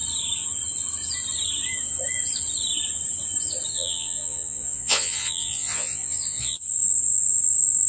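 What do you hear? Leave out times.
Insects keeping up a steady, high-pitched buzzing drone.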